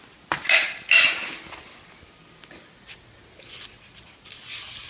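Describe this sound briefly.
Handling noises as a glue-beaded styrofoam square is pressed onto a thin luan plywood panel.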